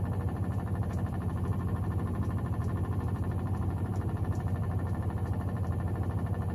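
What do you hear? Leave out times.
Electrolux LTC15 top-load washing machine in its spin cycle, the motor turning the basket with a steady hum that holds one pitch throughout.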